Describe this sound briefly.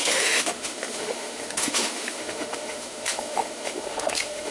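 Tortilla chips crunched and chewed close to the microphone, in irregular loud spells of crunching with quieter chewing between, over a faint steady hum.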